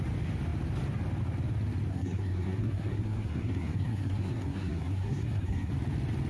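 Steady low rumble of vehicle engines moving at walking pace: the truck hauling a sound-system speaker stack and motorcycles close behind it.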